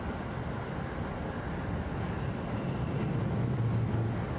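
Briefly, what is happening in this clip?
Interior running noise of a Joban Line rapid commuter train car moving at speed: a steady rumble of wheels on rail with some clickety-clack.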